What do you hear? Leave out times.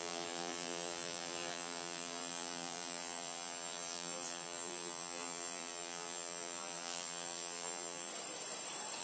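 Steady outdoor background noise: an even hiss with a constant high-pitched whine over it, unchanging throughout and with no clear animal calls.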